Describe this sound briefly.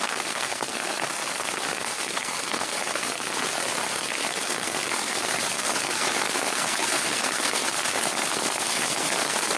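Heavy storm rain pouring onto a street, a dense, steady hiss.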